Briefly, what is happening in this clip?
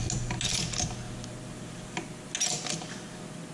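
Hand pump lever of a hose coupling expander machine being worked.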